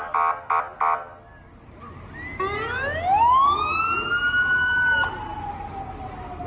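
Fire truck sounding four short horn blasts, then its siren winding up in a rising wail, holding, and slowly falling away in the last couple of seconds.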